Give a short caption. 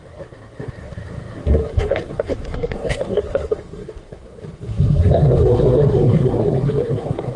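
A scuba diver's exhaled bubbles leaving the regulator, heard through an underwater camera housing.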